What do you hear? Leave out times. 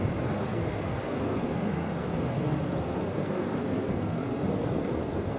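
Outdoor ambience: a steady low rumble with faint, high insect chirping repeating over it. No falcon call is heard.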